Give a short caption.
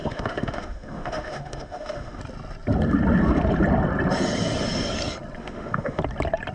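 Scuba diver breathing through an Atomic regulator underwater: each breath in is a short hiss from the regulator, each breath out a longer, loud burble of exhaust bubbles, about six breaths in a slow, even rhythm.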